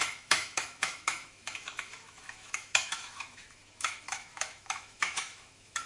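Metal spoon knocking and clinking against a ceramic bowl while stirring a thick yogurt sauce, about three sharp knocks a second, cutting off abruptly near the end.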